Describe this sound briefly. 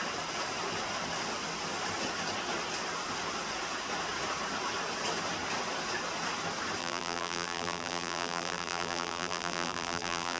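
Steady rain falling through tree foliage, an even hiss of drops on the leaves.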